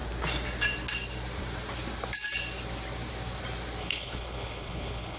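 A few light metallic clinks, each ringing briefly, the loudest a little under two and a half seconds in, over a steady low hum.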